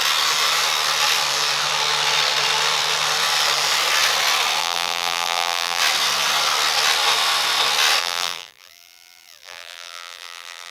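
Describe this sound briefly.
Double E 1:20-scale RC road roller running its drum vibration function.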